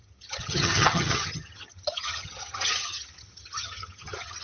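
Wooden paddle stroking through seawater beside an outrigger boat, three splashing strokes, the first the loudest.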